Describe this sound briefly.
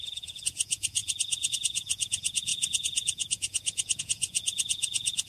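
Night-time chorus of frogs and insects.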